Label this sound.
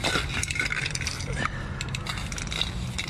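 handling clinks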